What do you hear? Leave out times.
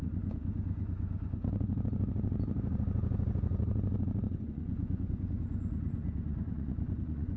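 Triumph Scrambler 1200 XC's 1200 cc parallel-twin engine idling steadily at a standstill.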